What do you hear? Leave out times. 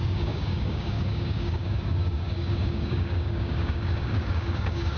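Electric trams on the Alexandria Ramleh line.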